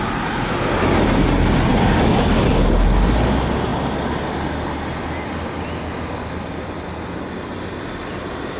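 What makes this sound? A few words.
vehicle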